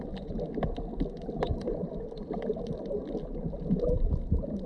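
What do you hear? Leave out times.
Muffled underwater sound picked up by a camera held below the surface: a low, steady wash of moving water with gurgling and scattered sharp clicks.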